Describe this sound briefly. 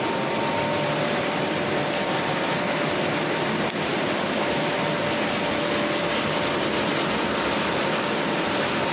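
Soya chunk plant machinery running: the electric motors and blowers of the nugget dryer and conveyor make a steady, even noise, with a faint whine that comes and goes.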